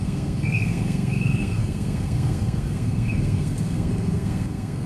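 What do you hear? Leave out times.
Steady low background rumble, with a few short high chirps scattered through it.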